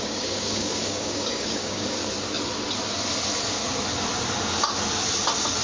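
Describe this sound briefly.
Stir-frying in a wok over a gas burner: steady sizzling of food in hot oil, with the metal ladle clicking and scraping against the wok now and then, over a steady hum.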